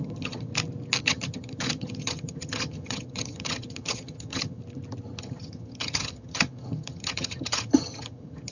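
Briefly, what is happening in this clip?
Plastic 3x3 Rubik's cube being turned by hand: its layers click and clack in quick, irregular runs of turns with short pauses between them.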